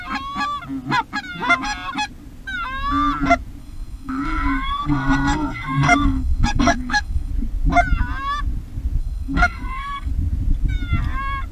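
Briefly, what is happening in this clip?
Canada goose honking: repeated short honks and clucks.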